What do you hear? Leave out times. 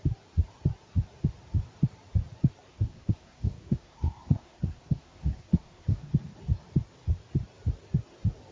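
A woman's heartbeat heard close at the chest: a steady, even run of low thuds that goes on without a break.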